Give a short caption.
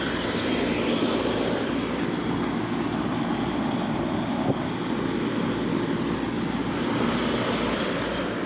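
Rooftop packaged air-conditioning units running: a steady rush of condenser fans with a low compressor hum.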